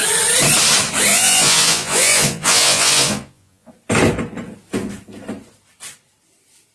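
Cordless drill-driver driving screws into wood, its motor running in four short back-to-back bursts, then one brief burst a little after three and a half seconds in. Light knocks of the wooden piece being handled follow.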